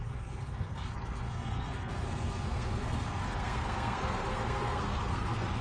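Dense, rumbling wash of a field recording processed through a Bastl Thyme delay with feedback, with a steady low rumble underneath; a brighter mid-range layer swells up from about halfway through as the controls are turned.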